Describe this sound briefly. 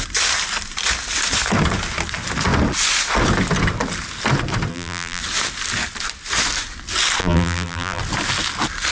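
Heavy red oak rounds being heaved into a pickup truck bed, landing with repeated dull thuds and knocks, between stretches of footsteps and rustling in dry leaves.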